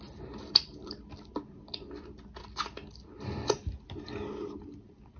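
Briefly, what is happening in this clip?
A person chewing a mouthful of chocolate-covered strawberry and licking chocolate off her fingers: soft, wet mouth clicks and smacks at irregular intervals.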